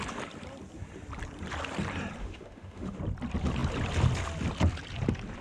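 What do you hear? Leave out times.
Water splashing and sloshing around a sea kayak as it is capsized and rolled back upright with the paddle, in several uneven surges.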